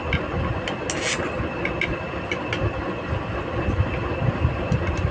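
Screwdriver tightening the screws of an RO booster pump's new head: a few faint clicks and a short scrape about a second in, over a steady background hum.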